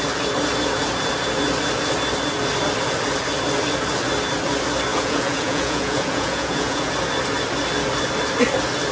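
A motor running steadily with a faint even hum, and one short knock near the end.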